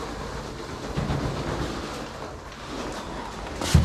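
Foam packing peanuts rustling and crunching as a cardboard box full of them is handled and dug through, with a low thump near the end as the box is set down.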